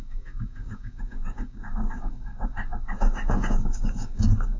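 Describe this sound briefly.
Scratching of a drawing tool on paper in short strokes, with low thuds of the hand and paper on the desk.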